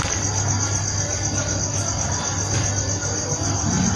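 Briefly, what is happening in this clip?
A steady, finely pulsing high-pitched insect trill over a low hum.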